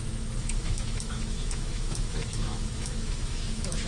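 A series of light computer mouse clicks, roughly two a second and unevenly spaced, over a steady low room hum.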